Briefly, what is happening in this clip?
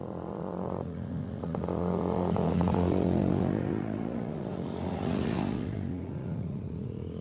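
Small motorcycles riding up the road one after another past the camera, their engine notes rising and falling as each approaches and goes by.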